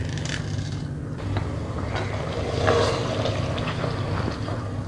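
A plastic ladle stirring cooked mutton in an aluminium pressure cooker: faint scrapes and clicks over a low steady hum, with a soft swell of stirring noise about three seconds in.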